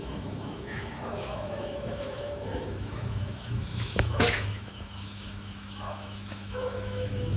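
Insects chirring steadily at one high pitch, over a low hum, with a single sharp knock about halfway through.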